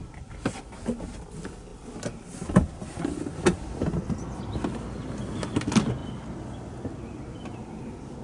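A run of sharp knocks and clicks, about a dozen, from someone moving through a camper van's interior and handling its fittings, over a low steady hum.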